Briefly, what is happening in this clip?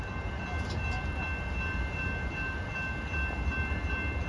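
Railroad grade-crossing warning bell ringing steadily as a passenger train approaches slowly.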